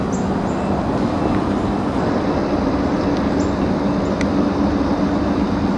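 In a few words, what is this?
ambient noise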